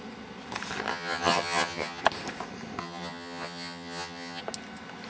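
Handling noise from a handheld camcorder being moved and turned around: a run of sharp clicks and rustling, thickest in the first half, then scattered single clicks, over a steady low room hum.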